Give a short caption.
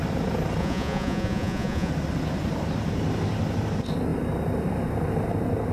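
Helicopter rotors and engine passing overhead. After a quieter stretch with faint steady high tones and a couple of clicks.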